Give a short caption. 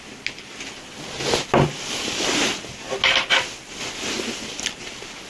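Scattered small clicks, scrapes and light metallic clinks as fingers twist off a watch's battery cover and lift out its coin-cell battery.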